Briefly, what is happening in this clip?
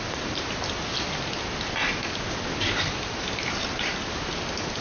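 A cat chewing and licking melon.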